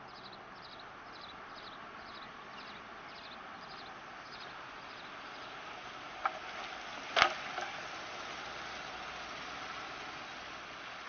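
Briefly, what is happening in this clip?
1976 Buick Electra's V8 running faintly as the car rolls up at low speed, under a steady outdoor background noise.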